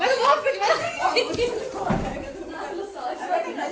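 Several women talking over one another, with some laughter. A dull low thump about two seconds in.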